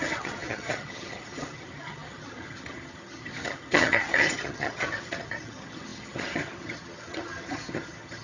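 Cast-iron weight plates on a plate-loaded dumbbell handle clinking and knocking, with one loud clank about four seconds in.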